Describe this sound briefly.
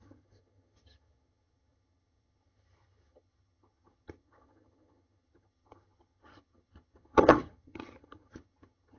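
Cardboard smartphone box handled on a table with light taps and knocks.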